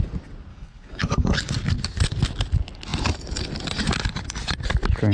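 Close handling noise from an action camera being held and fumbled: irregular knocks, rubs and rustles against its microphone, starting about a second in.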